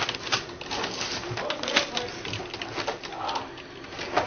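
Scattered light clicks and rustling, with faint indistinct voices.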